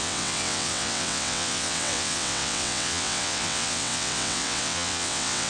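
Waterfall pouring down a rock face into a river running with plenty of water: a loud, steady rush of water.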